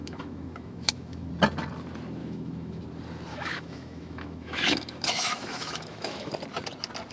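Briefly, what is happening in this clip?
Camping cookware being unpacked and set down on a metal fold-down table: scattered clinks, knocks and scrapes of metal pots and a moka pot, with rustling of a cloth kit bag.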